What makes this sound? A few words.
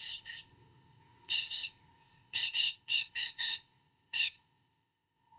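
parrot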